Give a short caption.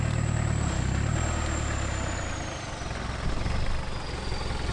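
Short-wheelbase first-generation Mitsubishi Pajero's engine driving off-road over rough ground, revs rising and falling.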